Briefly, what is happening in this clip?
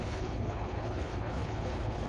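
City bus driving, heard from a seat inside the passenger cabin: a steady low rumble of engine and road noise with a faint hum over it.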